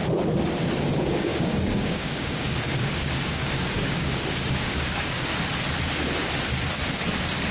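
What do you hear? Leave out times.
Steady rain falling.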